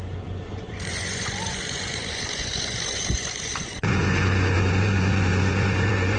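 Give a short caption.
Diesel engine of a CAT hydraulic excavator running steadily.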